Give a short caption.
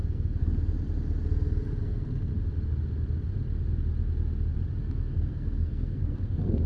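BMW R1200RT boxer-twin motorcycle engine running steadily at low revs.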